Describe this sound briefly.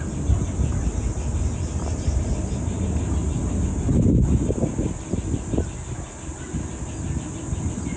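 Wind gusting across the microphone in uneven low rumbles.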